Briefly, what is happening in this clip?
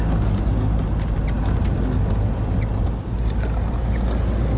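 Steady low rumble of a van's engine and road noise heard inside the cab while driving, with a few faint ticks over it.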